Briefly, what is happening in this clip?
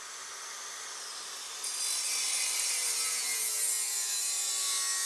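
Handheld electric grinder worked against metal in two passes, each a loud hiss over a motor whine that sags in pitch under load.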